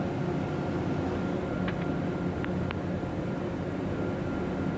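Steady mechanical drone with a low hum, such as fans or machinery running near an electrical panel. A few faint clicks come about two to three seconds in.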